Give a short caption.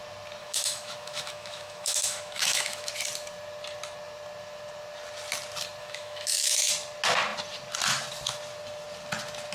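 Cardboard product box being handled and opened: scattered clicks, taps and scrapes of cardboard.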